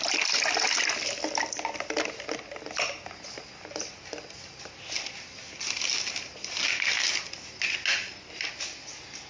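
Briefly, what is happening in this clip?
Water splashing and lapping in a plastic basin as a plastic toy lobster is put into it and the floating toys knock about.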